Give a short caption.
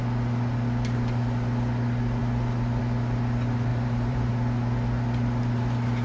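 Steady electric hum of a small motor running.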